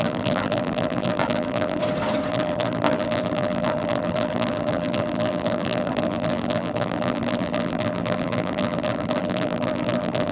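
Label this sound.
diesel locomotive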